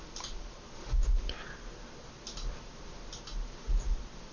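A few scattered computer mouse clicks and keyboard key taps, with a couple of soft low thumps, the louder one just over half a second in.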